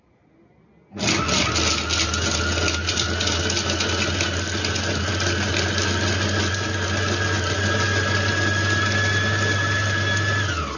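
Monsieur Cuisine Connect food processor's motor starting suddenly and running steadily at speed 5, its blade chopping onion in the bowl, then winding down with a falling whine near the end.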